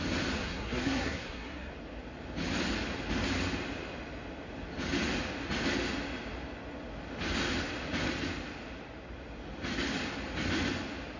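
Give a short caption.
Freight train of enclosed autorack cars rolling past with a steady rumble. The wheels clack in pairs.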